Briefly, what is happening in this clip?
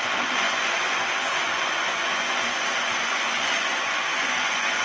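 Electric-motor-driven horizontal band sawmill sawing lengthwise through a log, the band blade cutting the wood with a steady, unbroken noise.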